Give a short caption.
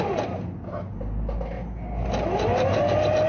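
Electric domestic sewing machine stitching a seam through lightweight fabric. It makes a few short, uneven runs, pauses.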